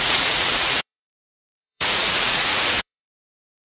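Two bursts of loud hissing static, each about a second long, cutting in and out abruptly with a second of dead silence between them.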